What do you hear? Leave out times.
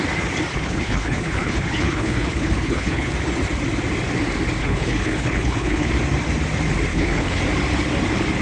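Rotating side brushes of an automatic tunnel car wash spinning against a car's bodywork, giving a steady scrubbing noise over the low hum of the wash machinery.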